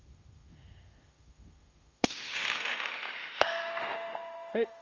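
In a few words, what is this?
rifle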